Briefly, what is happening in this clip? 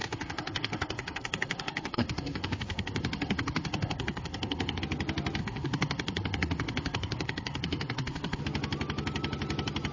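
Small river boat's engine running steadily, a rapid stream of exhaust pulses.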